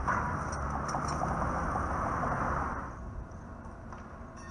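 Street traffic and a 1946 PCC streetcar approaching on its rails: a loud rushing rumble for about three seconds that then drops away, and a faint steady whine starting near the end.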